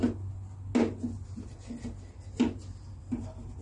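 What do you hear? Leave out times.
Clicks and knocks of hands handling the welding-wire spool and feed parts inside a wire-feed welder's compartment.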